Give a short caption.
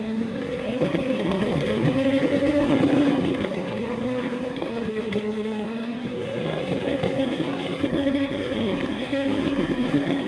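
Brushless electric motor of a small twin-hull RC boat whining as it runs, heard from a camera mounted on the hull, over the rush of water.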